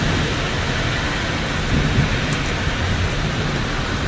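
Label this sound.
thunderstorm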